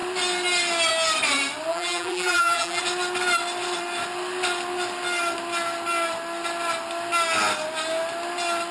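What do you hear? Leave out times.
Dr. Tech CS-020 heavy-duty commercial blender running at high speed, grinding chunks of wood: a steady motor whine with dense rattling of wood pieces against the jar.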